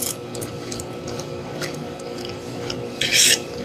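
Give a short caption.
Close-up eating sounds of spaghetti carbonara: small wet chewing and mouth clicks.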